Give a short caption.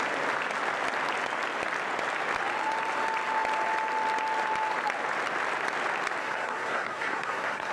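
Convention audience applauding steadily.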